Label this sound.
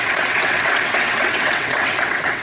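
applause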